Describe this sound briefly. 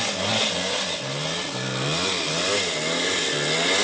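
Yamaha dirt bike engine revving up and down over and over as the rider works the bike up a steep dirt slope.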